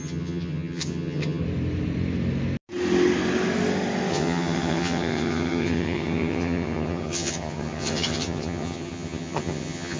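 A motor vehicle engine runs steadily in the background as a low hum. The sound drops out for a moment about two and a half seconds in, and a few light clicks come near the end.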